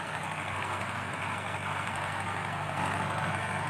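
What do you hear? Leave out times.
Ford 6640 tractor's diesel engine working hard through a loud, fierce-sounding exhaust while pushing soil.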